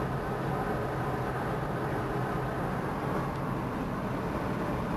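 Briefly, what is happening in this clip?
Steady road noise inside a moving car's cabin: a low, even engine hum under the rush of tyres on asphalt.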